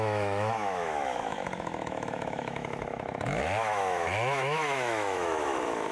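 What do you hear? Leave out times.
Vintage Dolmar CC 109 two-stroke chainsaw cutting through a large log.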